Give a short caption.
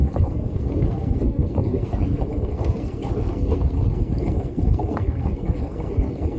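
Water splashing and lapping against a fishing boat's hull, with wind buffeting the microphone as an irregular low rumble.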